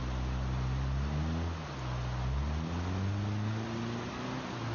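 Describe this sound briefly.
Daihatsu Feroza's engine revving hard as the 4x4 struggles through deep snow, its pitch climbing and dropping as the wheels spin.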